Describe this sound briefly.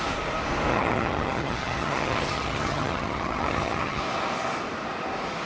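Airbus A350's twin Rolls-Royce Trent XWB turbofans at takeoff thrust as the airliner lifts off and climbs away: a loud jet roar with steady fan tones.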